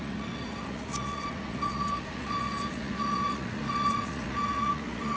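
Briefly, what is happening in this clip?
Bobcat skid-steer loader with its engine running steadily and its reversing alarm beeping. The alarm gives a few beeps early, pauses.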